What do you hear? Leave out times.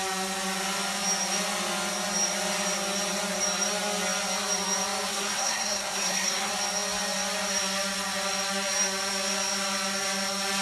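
DJI Phantom 4 Pro quadcopter's propellers whining steadily as it hovers.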